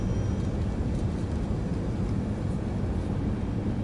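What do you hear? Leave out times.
Airbus A380's four Engine Alliance GP7200 engines spooling up to takeoff thrust, heard from inside the passenger cabin.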